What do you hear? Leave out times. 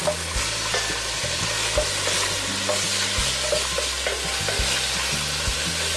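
Meat frying in hot bacon fat in a heavy pot.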